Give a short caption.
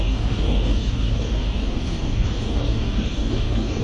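A steady rumble.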